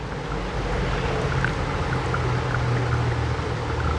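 A gooseneck kettle pours a thin stream of hot water onto coffee grounds in a paper-lined pour-over dripper. This is the final 50 cc pour of the brew, a steady trickle that gets slowly a little louder.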